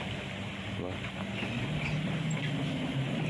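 Distant patrol boat's engines running at speed, a steady low drone carried across the water, with faint voices behind it.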